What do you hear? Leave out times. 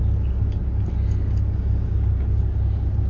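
A steady low rumble, with a few faint light clicks now and then.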